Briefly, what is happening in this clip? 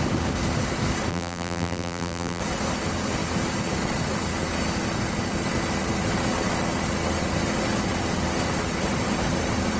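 Helicopter in flight: steady turbine and rotor noise over a rushing sound, with a few steady hum tones and no change in level.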